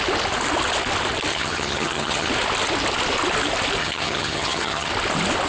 Kapenta fishing is big business at Kariba lake; for three weeks every months, the lake is filled with kapenta rigs fishing; in fact, from far away, a newcomer may think there's a big city out there in the dark; only one week over the full moon, there's quite; fishing is not permitted; each rig has at least two generators running, one to lift the net the other for movement of the rig...